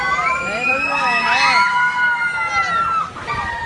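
Many riders on a spinning chair-swing ride screaming and shouting together: overlapping long, wavering, high-pitched cries.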